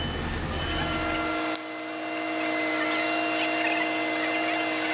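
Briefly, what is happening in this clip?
Heavy-vehicle warning beeper sounding in a steady series of high beeps over running vehicle machinery.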